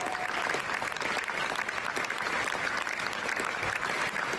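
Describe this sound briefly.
Theatre audience applauding steadily, many hands clapping densely at once.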